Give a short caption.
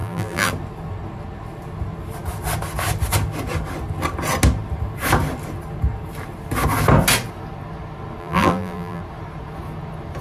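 Kitchen knife slicing zucchini and king oyster mushrooms, the blade knocking on a plastic cutting board with each cut. The cuts are single and unevenly spaced, about a dozen sharp knocks in all.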